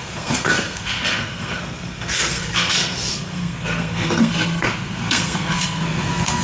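Scattered metallic clinks and knocks from tractor engine parts being handled, over a low steady hum.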